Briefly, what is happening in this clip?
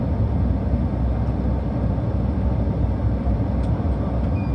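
Fire engine's diesel engine running in a steady low rumble as the truck rolls slowly, heard from the cab.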